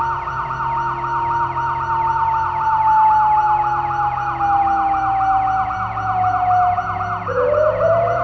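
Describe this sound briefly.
Police car sirens.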